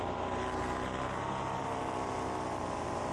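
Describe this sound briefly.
Paramotor engine and propeller running steadily in flight, its pitch wavering up and down with throttle.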